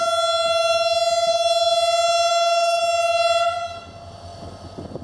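One long, loud, steady blast of a diesel locomotive horn, cutting off about four seconds in. After it, a diesel engine's running grows louder near the end.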